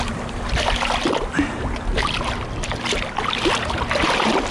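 A striped bass thrashing on the surface of shallow water as it is landed: a run of short, irregular splashes.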